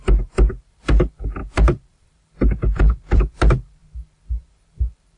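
Typing on a computer keyboard: about twenty sharp keystrokes in two quick runs, with a short pause about two seconds in.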